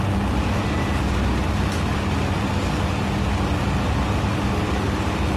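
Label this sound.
background rumble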